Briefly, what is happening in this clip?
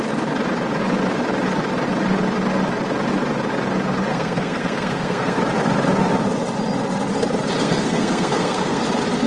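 Automatic car wash heard from inside the car.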